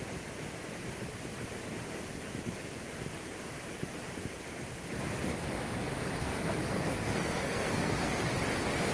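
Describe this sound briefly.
Steady rush of a fast mountain creek tumbling over rocks.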